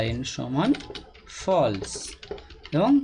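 Keys being typed on a computer keyboard while code is entered, with a voice speaking in short phrases over the typing.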